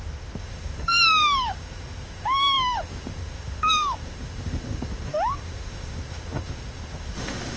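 Young kitten meowing: four high-pitched meows about a second and a half apart, each arching up and down in pitch, the last one short and rising.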